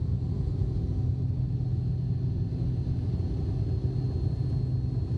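Steady low rumble inside the cabin of an Avro RJ85 airliner, its four LF507 turbofan engines and the airflow heard from a seat over the wing, with a faint steady high whine above it.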